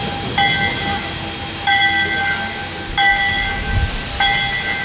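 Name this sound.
steam locomotive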